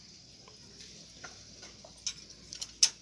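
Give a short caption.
Steel binding wire being twisted around rebar joints by hand, with scattered sharp metallic clicks and taps of wire against the steel bars.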